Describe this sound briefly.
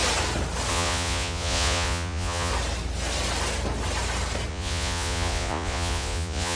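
Paint roller on an extension pole rolling epoxy coating across a concrete garage floor.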